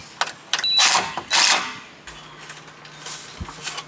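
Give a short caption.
Hand tools and metal hardware clinking and knocking while a 4-gauge ground wire is fastened to the RV frame: scattered sharp metal clicks and knocks.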